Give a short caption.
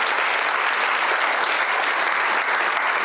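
Audience applauding.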